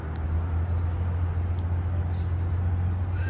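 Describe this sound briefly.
A steady low rumble throughout.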